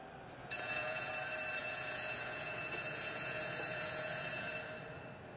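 A twin-bell mechanical alarm clock ringing loudly: it starts suddenly about half a second in, rings steadily for about four seconds and stops near the end.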